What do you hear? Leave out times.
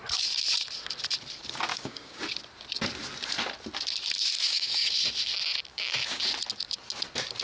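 A cardboard box being handled and turned over, with rustling and scraping and scattered knocks and taps.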